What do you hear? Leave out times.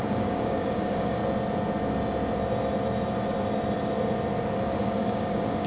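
A steady machine hum with a held tone runs throughout.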